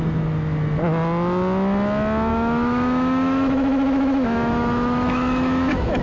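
Yamaha XSR900's inline-three engine pulling hard through a full titanium aftermarket exhaust, its note rising steadily under throttle. One upshift drops the pitch about four seconds in, and the note climbs again. Near the end the throttle closes and a few short pops come from the exhaust, over wind rush.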